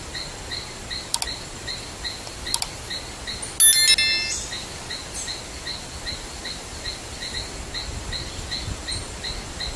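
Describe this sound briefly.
Mangrove swamp ambience.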